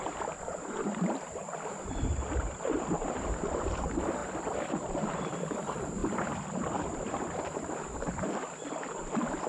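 Shallow river water sloshing and splashing close to the microphone in many small irregular crackles, with a steady high-pitched whine throughout.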